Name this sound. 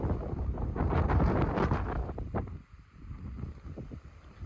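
wind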